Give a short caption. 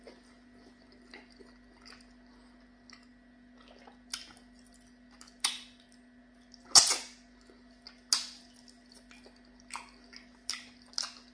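Close-up mouth sounds of a person eating pounded yam fufu and vegetable soup with fish by hand: irregular wet smacks, clicks and chewing, in clusters with quieter pauses, over a faint steady hum.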